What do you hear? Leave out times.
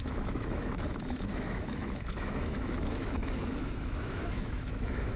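Mountain bike descending a dirt singletrack at speed: tyres running over dirt and roots, with steady knocks and rattles from the bike over the bumps. Wind buffets the microphone throughout.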